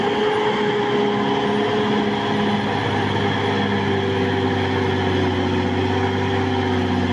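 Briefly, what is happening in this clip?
Caterpillar D6R XL bulldozer's diesel engine running hard as it pushes soil with its blade. The engine note holds high.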